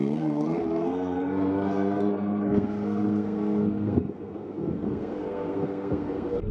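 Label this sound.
race car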